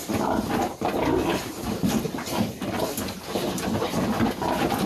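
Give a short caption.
A sow and her litter of piglets grunting and squealing while the piglets suckle: a continuous, irregular jumble of short animal sounds.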